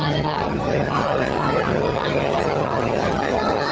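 Chatter of a crowd: several people talking at once, overlapping voices with no one voice clear.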